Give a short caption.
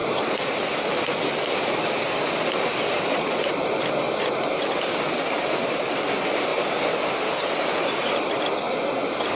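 A steady, high-pitched chorus of singing insects over a faint outdoor hiss.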